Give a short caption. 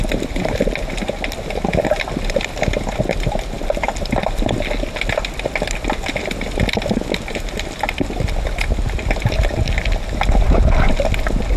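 Water heard from just under the surface while snorkelling.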